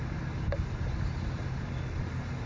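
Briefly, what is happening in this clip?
Steady low mechanical hum.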